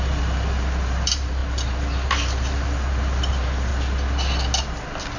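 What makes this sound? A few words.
hot air station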